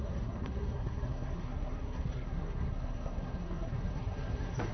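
Old pickup truck's engine running, a steady low rumble, with a short sharp knock near the end.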